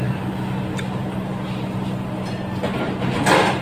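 Steady low machine hum, with a short rushing noise about three and a half seconds in.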